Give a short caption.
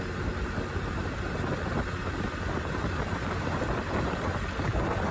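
A 50cc moped engine running steadily on the road.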